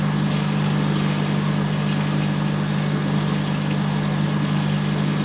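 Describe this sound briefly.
Aquarium pump running: a steady low hum with a constant wash of water noise and a few faint ticks.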